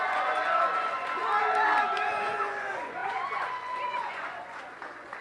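Crowd cheering and shouting, many voices overlapping, dying down over the seconds.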